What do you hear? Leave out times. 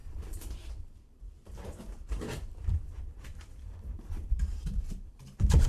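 A taped cardboard shipping box being slit open and its flaps pulled apart, with scraping and rustling of cardboard and foam packing.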